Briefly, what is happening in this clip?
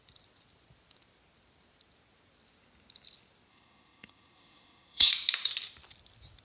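Flush cutters snapping through a plastic female pin header.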